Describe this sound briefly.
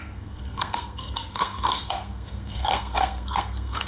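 Close-miked biting and chewing of crunchy translucent candy, a long run of sharp, irregular crunches.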